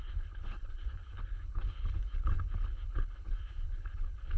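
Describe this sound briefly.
A runner's footfalls on a dirt forest trail, picked up by a body-worn camera, with wind rumbling on its microphone.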